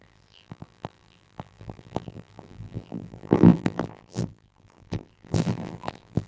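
Scattered clicks, knocks and rustling of handling noise as a phone and a handheld RF detector are moved about, with louder rustles about three and a half and five and a half seconds in.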